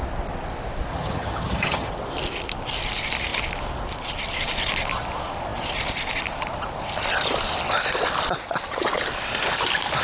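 Wind buffeting the microphone in a steady low rumble, with short bursts of splashing and scraping as a hooked largemouth bass is fought to the bank and swung out of the water near the end.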